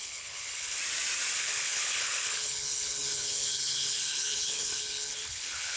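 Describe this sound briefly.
Electric angle grinder cutting into rusted sheet-steel body panel, a steady grinding hiss over the motor's whine.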